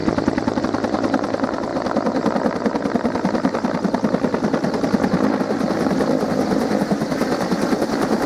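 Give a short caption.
Bell 214B helicopter flying in on its landing approach and settling into a hover: the two-blade main rotor beats fast and evenly over the running turbine engine.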